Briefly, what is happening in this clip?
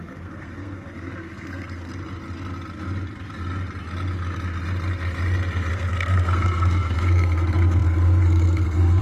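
Engines running in drag-strip staging lanes.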